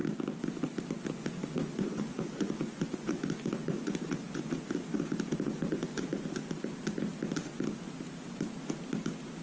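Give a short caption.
Long natural fingernails tapping.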